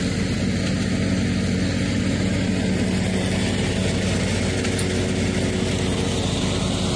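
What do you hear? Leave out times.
John Deere riding lawn tractor running steadily while mowing.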